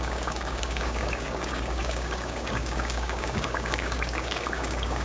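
Thick pepper sauce simmering in a pot, bubbling with many small pops over a steady hiss.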